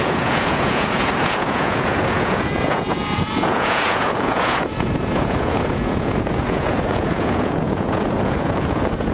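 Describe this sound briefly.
Loud wind rush over the onboard camera of a foam radio-controlled FPV plane in flight, mixed with the run of its electric motor and propeller.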